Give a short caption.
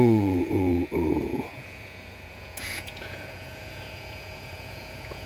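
A man's wordless vocal sounds.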